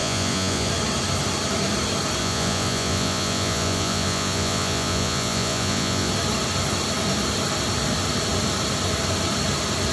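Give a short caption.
Pink noise test signal played steadily through a JBL SRX815 / SRX828SP PA system for a Smaart acoustic measurement: an even, unbroken hiss across all pitches at a constant level.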